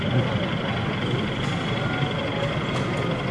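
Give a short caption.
Indistinct crowd chatter, many people talking at once.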